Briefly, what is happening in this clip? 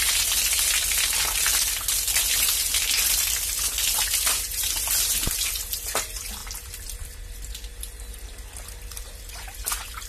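Water from a hose pouring over a person's head and body and splashing onto the floor.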